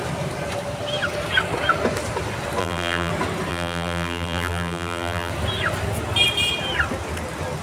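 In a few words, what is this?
bird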